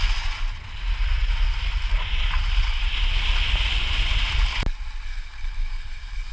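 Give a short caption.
Skis hissing and scraping over snow during a fast descent, with wind buffeting the helmet camera's microphone in a heavy low rumble.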